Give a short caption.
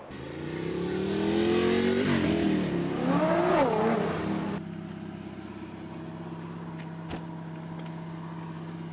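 Sports car engine revved hard in three bursts, its pitch sweeping up and falling back each time.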